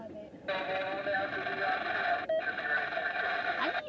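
Freight train passing with a loud, sustained high-pitched multi-tone sound. It starts about a second in, breaks off for an instant midway, then carries on.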